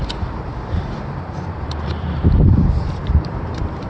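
Low outdoor background rumble, with a brief low thump about two and a half seconds in and a few faint light clicks.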